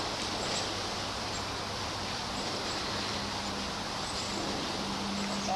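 Steady outdoor background noise with a faint low hum that shifts a little higher about halfway through; no distinct event stands out.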